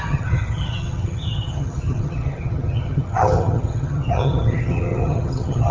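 A steady low rumble of outdoor noise, with short falling animal calls in the distance: two close together about three and a half seconds in, and one more near the end.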